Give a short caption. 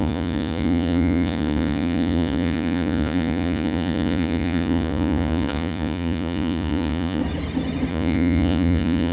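Filament 3D printer at work: its hotend cooling fans whir steadily and its stepper motors hum as the print head traces the layers.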